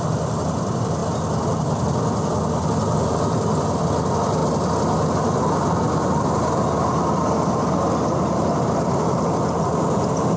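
Kartar 4000 combine harvester running steadily while cutting wheat: its engine hum and the even mechanical clatter of the cutter header and threshing drum.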